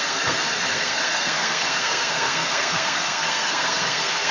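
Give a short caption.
A steady, even hiss of background noise with no distinct sounds in it.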